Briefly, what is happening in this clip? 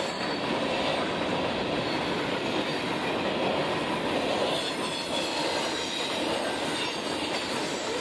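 Freight cars of a long mixed freight train, tank cars and covered hoppers, rolling past at a steady speed: a continuous, even rolling noise of steel wheels on the rails.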